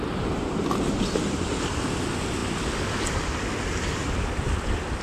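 Sea surf washing and breaking over shoreline rocks, a steady rush with wind buffeting the microphone.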